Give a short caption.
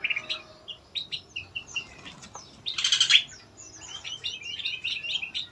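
Many songbirds of mixed species chirping and calling at once: a dense, overlapping run of quick high chirps, with lower calls now and then and two brief, louder sharp sounds.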